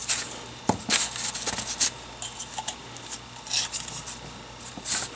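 Light metal clicks and clinks of Hydro-Gear hydraulic pump parts being handled and fitted back into the pump housing, with a sharper click about half a second in.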